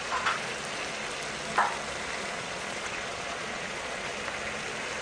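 Minced beef and tomatoes sizzling steadily in a frying pan over a faint low hum, with two short clicks in the first two seconds.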